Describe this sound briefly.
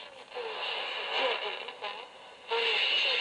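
French-language shortwave broadcast speech heard through the loudspeaker of a home-built shortwave receiver, tuned with its sharp (about 5 kHz) IF filter switched in. The sound is narrow and tinny, with a steady hiss behind the voice.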